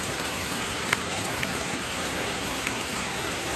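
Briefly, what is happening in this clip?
Steady rain falling through a conifer forest: an even hiss with scattered single drops ticking onto leaves and branches, a couple of them sharper.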